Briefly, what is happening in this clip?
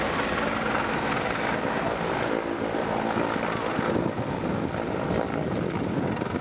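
Wind buffeting the microphone.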